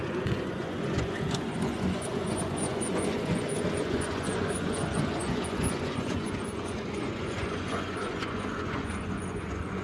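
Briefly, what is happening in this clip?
OO gauge model steam locomotive running along the track with a train of open wagons, its small electric motor and wheels giving a steady hum with scattered clicks.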